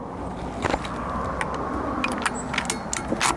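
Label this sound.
handling noise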